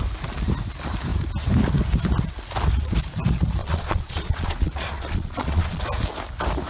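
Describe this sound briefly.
Footsteps walking through dry grass and brush, an irregular run of steps and swishes, over a steady low rumble.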